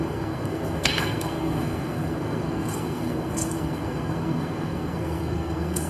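A few light metallic clinks of hand tools being handled and set down, over a steady low hum.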